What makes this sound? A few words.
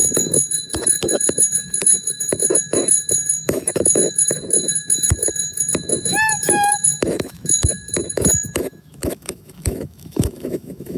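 bell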